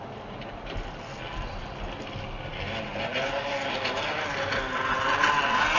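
Engine-like buzzing from the homemade 'motor' fitted under the BMX bike's wheel as the bike is ridden. The pitch wavers up and down, and the buzz grows louder over the last few seconds.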